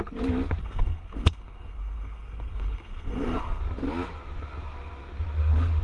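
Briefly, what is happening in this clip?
Dirt bike engine revving up and down again and again as the bike is ridden along a twisting trail, with sharp clacks and knocks scattered through it and a heavy low rumble of wind on the helmet camera.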